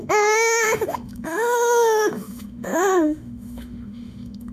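Baby crying in three short wails, the last one falling in pitch: fussing because he wants his rag back.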